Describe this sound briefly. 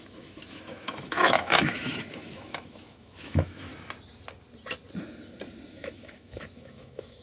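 Brass frame and gasketed end cap of a fare box's glass tower being worked apart by hand.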